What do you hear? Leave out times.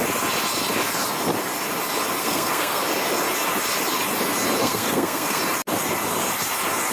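Jet airliner engines running with a steady, loud noise.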